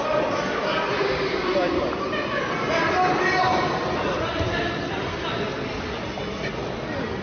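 Indistinct chatter of many overlapping voices in a large sports hall, with no single voice clear.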